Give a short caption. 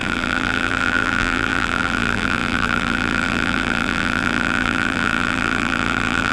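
Allis-Chalmers HB-112 garden tractor's engine running steadily under load as it drives a 48-inch Sweepster rotary broom through snow, heard from the operator's seat, with a steady high whine over the engine.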